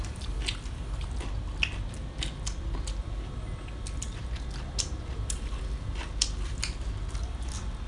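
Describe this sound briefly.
Close-up eating sounds: people chewing and biting into leafy wraps and raw vegetables, with many scattered short crunches and wet mouth clicks over a steady low hum.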